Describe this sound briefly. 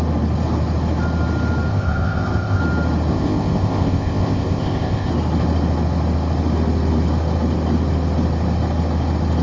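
The Cummins ISC diesel engine of a 1999 NovaBus RTS city bus, heard from on board, running steadily with a low hum.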